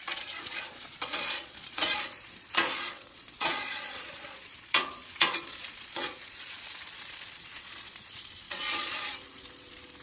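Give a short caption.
Steak fries and bacon sizzling in oil on a flat-top griddle. Two steel spatulas scrape and clack on the hot steel again and again as the fries are turned and spread out.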